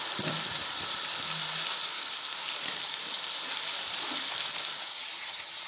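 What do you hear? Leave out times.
Water at a rolling boil in an aluminium pot, a steady hissing and bubbling.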